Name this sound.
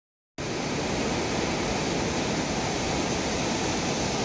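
weir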